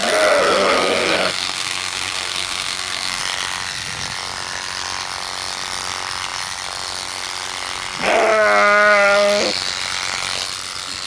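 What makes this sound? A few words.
sheep clippers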